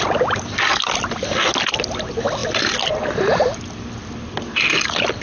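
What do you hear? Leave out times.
Die-cast toy cars being pushed and slid by hand across a board: a run of short scraping sounds with pauses between them.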